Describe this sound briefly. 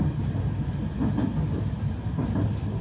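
Low-floor 71-932 Nevsky tram running along its track, heard from inside the passenger cabin: a steady low rumble of wheels and running gear, with a few short clicks and knocks.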